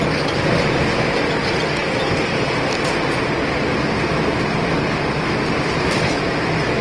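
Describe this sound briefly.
Scania N230UD double-decker bus heard from inside the upper deck: a steady diesel engine drone with road noise and occasional light clicks and rattles.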